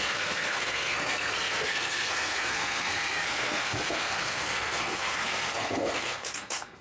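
Ground fountain firework spraying sparks with a steady loud hiss, which dies away near the end after a few sharp crackles.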